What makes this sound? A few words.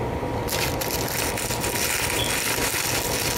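paper wrapper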